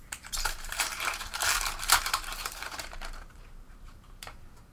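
Foil wrapper of a hockey trading-card pack crinkling and tearing as it is ripped open, for about three seconds, then a single soft tap as the cards are handled near the end.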